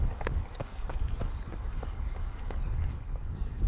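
Brisk footsteps on a paved sidewalk, about three steps a second, over a low rumble of wind on the microphone.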